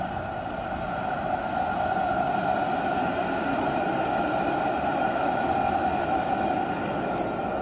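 An articulated electric street tram passes close by on street track. Its running noise and hum swell from about one and a half seconds in and ease off near the end as it moves away.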